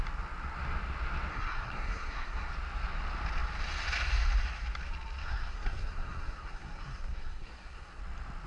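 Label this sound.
wind, snowboard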